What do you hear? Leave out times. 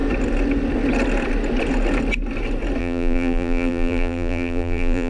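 Steady rushing wind and road noise on a GoPro Hero 5 Black's microphone during a bicycle ride, heaviest in the low end.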